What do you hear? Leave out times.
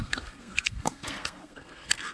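Mountain bike crash heard from a rider-mounted camera: a rapid jumble of knocks, thuds and scraping as rider and bike tumble through dirt and brush.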